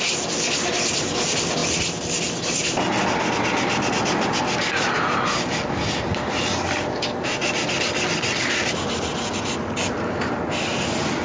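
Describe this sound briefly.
Sandpaper on a block rubbing back and forth along a metal knife blank in quick, repeated rasping strokes.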